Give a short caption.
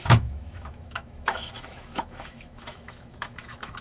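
Rustling, clicking and tapping as a trading-card hobby box is unwrapped and opened and its cards, some in hard plastic holders, are handled.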